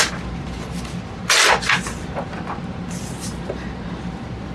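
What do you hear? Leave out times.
Paper being torn and handled by hand: a few short papery rips and rustles.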